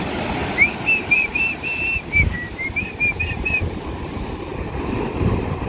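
Ocean surf breaking and washing up the beach, a steady rushing wash with a few low thuds of waves. From about half a second in, a quick run of about a dozen short high chirps lasts some three seconds.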